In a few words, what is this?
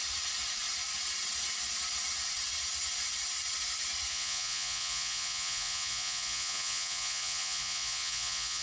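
compressed air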